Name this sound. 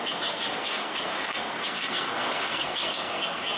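bird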